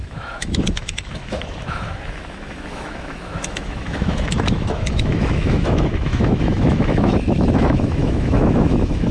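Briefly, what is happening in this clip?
Mountain bike riding fast down a dirt trail.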